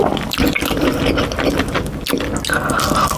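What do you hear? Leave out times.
Close-miked eating of crispy fried food: repeated crunchy bites and chewing, the loudest crunches coming in bursts with softer chewing between them.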